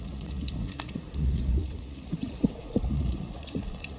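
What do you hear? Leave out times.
Underwater ambience from a submerged camera: a steady low rumble of moving water with irregular dull knocks, and scattered short, sharp clicks.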